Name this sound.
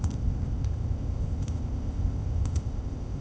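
keyboard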